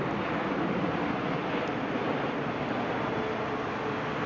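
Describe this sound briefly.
Airbus A380's four jet engines at takeoff thrust as the airliner lifts off and climbs away: a loud, steady rumble.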